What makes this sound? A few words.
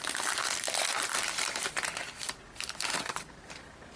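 card pack wrapper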